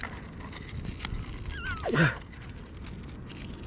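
Handling of a metal detector's large search coil as it is pushed onto the shaft, with a few sharp plastic clicks, over a steady low rumble. About two seconds in comes a short falling voice-like sound.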